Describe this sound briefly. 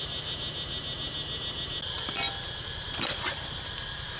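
Insects chirring steadily in a high, finely pulsing drone, broken by a few sharp clicks and knocks.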